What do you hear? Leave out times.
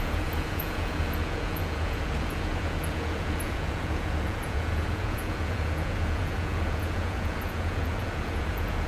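Diesel locomotive engines running with a steady low rumble as a light-engine consist of XR, X and G class diesel locomotives moves slowly through the yard.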